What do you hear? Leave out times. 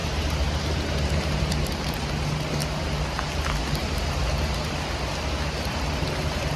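Heavy rain falling: a steady hiss with many single drops ticking through it, over a low rumble.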